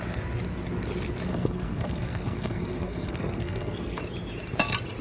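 Boiling hot water being poured steadily into a pot of dried rice flour, with a sharp knock or two near the end.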